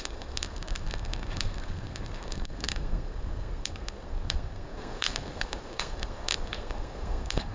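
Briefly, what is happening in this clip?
Wood fire crackling, with many sharp, irregular pops, and the knock of split firewood being laid on the fire.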